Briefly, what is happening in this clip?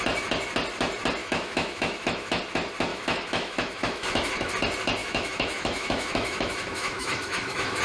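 Power hammer striking a red-hot damascus steel knife blade in a rapid, even run of blows.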